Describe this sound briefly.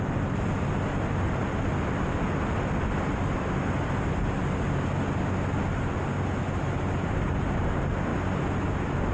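Light aircraft in cruise flight: a steady low engine and propeller drone under a loud rush of airflow over an outside-mounted microphone.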